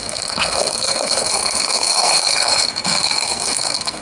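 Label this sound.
plastic packaging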